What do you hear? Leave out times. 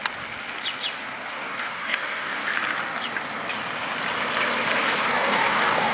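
A vehicle passing by.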